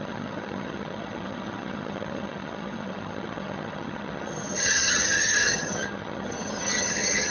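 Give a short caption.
Lathe running steadily.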